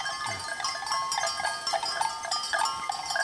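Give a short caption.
Bells worn by a herd of cattle clanking irregularly as the animals walk, many bells ringing over one another at different pitches.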